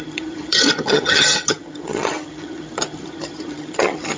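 Hands handling food and containers on a wooden tabletop: a few light clicks and taps and a short rustle, over a steady low hum.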